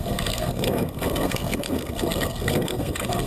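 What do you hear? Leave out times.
A 36-inch Coker unicycle tyre rolling down a dirt and gravel trail, a steady low rumble of rolling and wind noise on the camera's microphone, broken by many small crunches and knocks from the tyre over stones and ruts.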